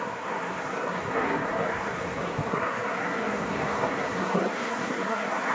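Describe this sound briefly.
Polish EU07 electric locomotive approaching at the head of a freight train, with a steady electric hum from its motors and blowers and a brief knock or two.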